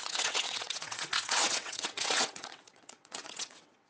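Foil booster-pack wrapper crinkling as a Pokémon card pack is handled and opened: a dense crackle for about two and a half seconds, then a few scattered rustles that fade near the end.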